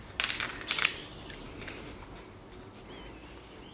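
A quick run of light metallic clinks with brief ringing, about half a second to a second in: the steel collet and threaded nose ring of a Clarkson milling chuck knocking together in the hand as they are fitted.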